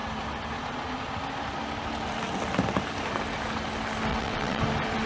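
KME fire engine's diesel engine running as the truck drives slowly past, a steady drone that grows a little louder, with a hiss of tyres on the wet, slushy road.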